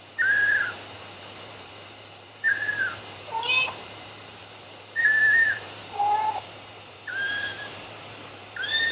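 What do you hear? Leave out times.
Tiny kittens mewing.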